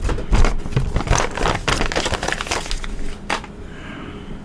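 Plastic crinkling with light clicks and rustles as small parts and packaging are handled, stopping about three and a half seconds in.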